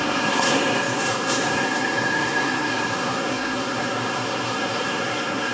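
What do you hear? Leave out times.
Electric air compressor running with a steady buzzing hum.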